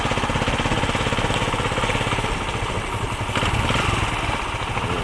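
Motorcycle engine running steadily while the bike is ridden, a fast even pulsing of the exhaust.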